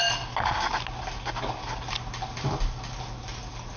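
A brief metallic clink that rings for a moment, then a sharp knock just after it, followed by a few light clicks and taps of kitchen utensils and cookware being handled, over a low steady hum.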